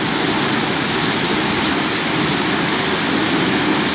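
A steady, even hiss with no distinct sounds.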